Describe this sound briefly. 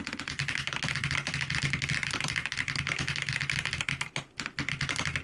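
Fast, continuous typing on a FancyTech Origin 65A mechanical keyboard with lubed Geon Black switches, a foam-dampened POM plate and ABS keycaps.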